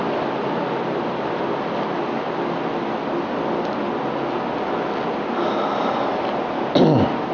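A man coughs once, briefly, near the end, over a steady background hiss.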